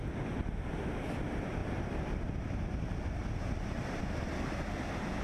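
Wind buffeting the microphone in a steady low rumble, with the hiss of surf breaking and washing up the sand.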